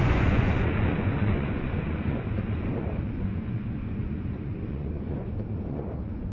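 Deep rumbling roar of a rocket launched from a truck-mounted multiple rocket launcher, dying away slowly as the rocket flies off.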